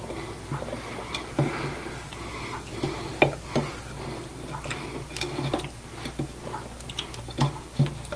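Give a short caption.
Irregular light taps and clicks at a stand mixer's stainless steel bowl as flour is tipped in from a mixing bowl and batter is pulled off the flat paddle by hand, with the mixer switched off.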